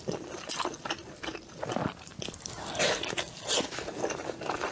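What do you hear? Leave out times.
Close-miked biting and chewing of a large dumpling with minced-meat filling.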